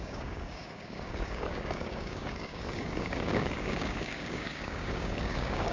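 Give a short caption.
Steady low rumble of vehicles, with no single distinct event.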